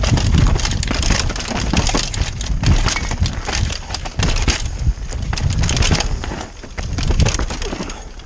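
Downhill mountain bike clattering over a rocky trail: tyres on rock and loose stones, with rapid, irregular knocks and rattles from the bike and a constant low rumble of wind on the microphone.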